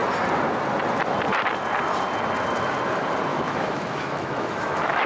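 Steady rushing roar of jet airliner engines.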